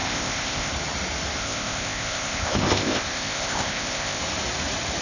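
Small waterfall and stream rushing steadily over rocks into a pool, with a brief louder swell of the rush about three seconds in.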